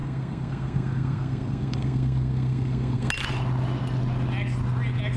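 A steady low hum throughout, with one sharp crack about three seconds in.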